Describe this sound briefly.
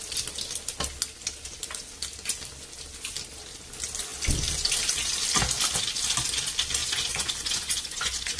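Soaked slices of bread (torrijas) shallow-frying in hot oil in a pan: a steady crackling sizzle full of quick spatters.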